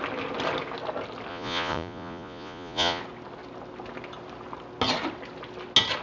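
Spatula stirring a wet, chunky stew in a metal pan: scraping and sloshing through the simmering sauce, with a few sharper clinks against the pan in the second half.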